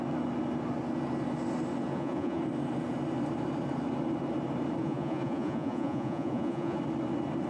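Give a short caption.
Steady cabin drone of a Boeing 737-800 in flight, its CFM56 jet engines and the airflow running evenly.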